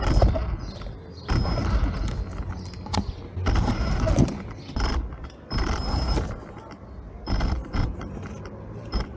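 Radio-controlled car's motor and gears whirring and rattling in short stop-start bursts, each with a thin high whine, as the car creeps forward under small throttle blips.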